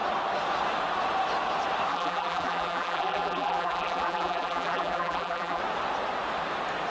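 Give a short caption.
Steady background noise of a large stadium crowd, an even wash of many distant voices with no single sound standing out.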